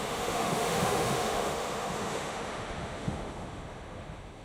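Waves washing on the shore, a hiss that swells about a second in and dies away towards the end, with wind buffeting the microphone.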